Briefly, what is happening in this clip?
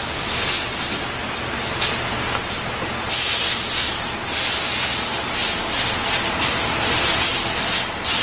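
Steady hissing noise over a low hum, kitchen background, briefly dipping now and then.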